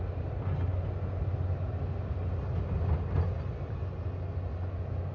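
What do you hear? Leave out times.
Hyundai crawler excavator's diesel engine running steadily under load as the machine digs into a hillside, with scattered brief knocks and scrapes from the bucket working the earth bank.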